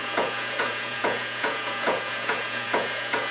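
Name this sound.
wooden gears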